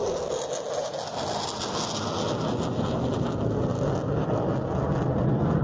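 Loud, steady jet-engine roar of a military fighter jet flying overhead. It breaks off abruptly near the end.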